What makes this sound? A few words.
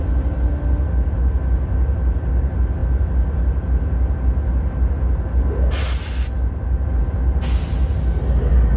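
locomotive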